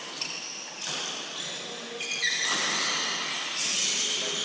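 Badminton shoes squeaking sharply on a wooden court floor during a doubles rally, with a few racket hits on the shuttlecock. The squeaks come in short high bursts near the start and again more thickly from about halfway through.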